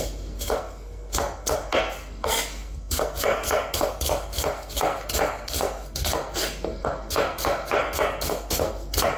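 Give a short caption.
Chef's knife chopping red onion finely on a plastic cutting board.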